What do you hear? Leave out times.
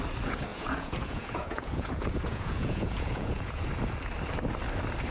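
Mountain bike riding fast down a dirt trail: steady wind rushing over the microphone with tyre roar, and frequent small clatters and knocks from the bike over rough ground.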